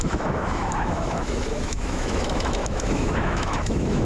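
Wind rushing over the microphone of a mountain bike descending a dirt trail, with the knobby tyres rolling on hardpacked dirt and a few light clicks and rattles from the bike.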